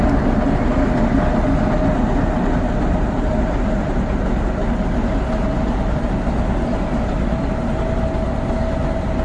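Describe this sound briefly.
V65 diesel locomotive's engine running as it shunts at low speed, a steady high whine held over its rumble.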